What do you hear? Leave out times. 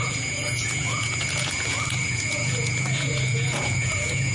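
Soft rustling and small crinkling clicks of a clear plastic grafting strip as it is wrapped and tied around a durian graft.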